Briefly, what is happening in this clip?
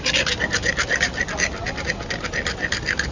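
Hand-held equine dental float (metal rasp) filing a donkey's teeth: fast, faint back-and-forth scraping strokes, grinding down the sharp hooks that make eating hard.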